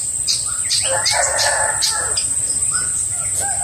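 A rooster crows faintly for about a second, starting about a second in, with a shorter call near the end. A steady high insect tone runs underneath, with short high bird chirps in the first half.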